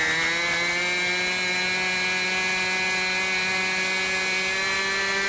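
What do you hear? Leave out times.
OS 46 LA two-stroke glow engine swinging an 11x6 propeller.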